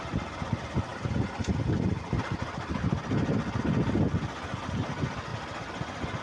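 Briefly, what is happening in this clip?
A scooter being ridden on a rough road at about 20 km/h.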